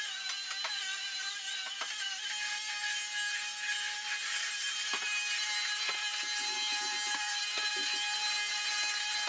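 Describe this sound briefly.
Cordless stick vacuum cleaner running over a tiled floor: a steady motor whine with a hiss of suction and occasional short clicks.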